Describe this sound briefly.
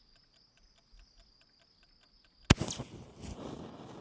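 Clockwork oven timer ticking rapidly and steadily.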